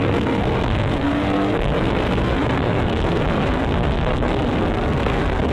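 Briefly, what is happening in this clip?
Dirt bike engine revving up and down through the gears.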